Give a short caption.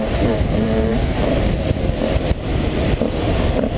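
Yamaha YZ125 two-stroke single-cylinder engine revving while being ridden, its pitch rising and falling over and over as the throttle opens and closes.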